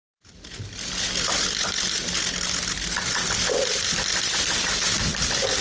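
Room noise of a press conference hall fading in after about half a second of silence: a steady hiss with a low, even hum and a few faint scattered clicks.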